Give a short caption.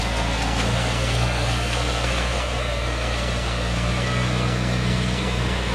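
A Sherp amphibious ATV's Kubota four-cylinder turbodiesel runs at a steady pitch.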